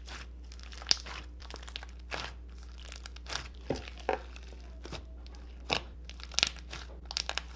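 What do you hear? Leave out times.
Hands kneading and folding a big tub of mixed slimes studded with foam beads, giving irregular pops, clicks and crackles.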